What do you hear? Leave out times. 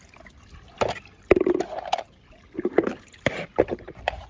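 Water trickling and sloshing as small toy cars are moved and dropped into it.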